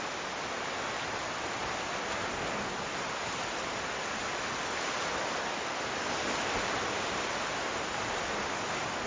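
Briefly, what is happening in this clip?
Ocean surf: a steady rush of waves breaking and washing over a rocky shore, swelling and easing slowly.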